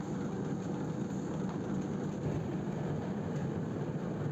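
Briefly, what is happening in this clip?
Newspaper web printing press running at speed, a loud, steady mechanical din with a faint steady hum under it.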